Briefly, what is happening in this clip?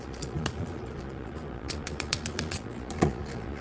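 Puzzle toy pieces clicking and tapping as they are handled and fitted together: scattered sharp clicks.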